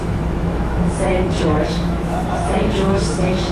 St Patrick Station, Toronto, ON, Canada - Toronto Subway, from St. Patrick to Spadina
Recorded while taking a TTC subway train from St. Patrick station to Spadina station.